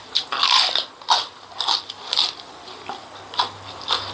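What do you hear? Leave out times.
A person eating: chewing with a series of sharp, irregular crunches.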